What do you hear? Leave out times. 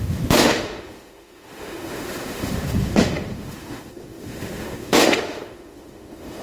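Aerial fireworks shells launching and bursting one after another.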